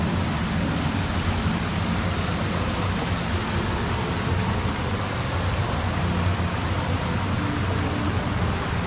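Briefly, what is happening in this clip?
Man-made rock waterfall pouring into a pool: a steady rush of falling water splashing onto the surface, heard close up.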